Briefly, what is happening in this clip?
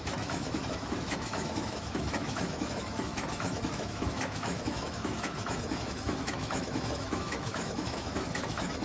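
Automatic wet wipe packing machine running at a steady pace: a dense, continuous mechanical clatter of many rapid clicks and knocks.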